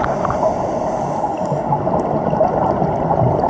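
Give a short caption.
Scuba regulator breathing heard underwater.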